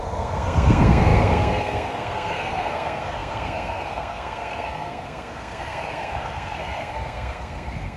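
SJ electric passenger train passing close by on the track, its wheels running on the rails. The sound is loudest about half a second in as the train comes alongside, then the carriages roll past steadily and the sound fades near the end.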